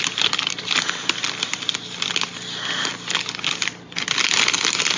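Plastic candy wrappers crinkling as they are handled close to the microphone, with many sharp, irregular crackles.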